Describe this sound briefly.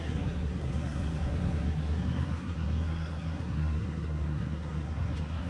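Toyota Land Cruiser's 1.9 TDI turbodiesel engine running steadily under load as the truck crawls up a rocky slope, a low, even engine note.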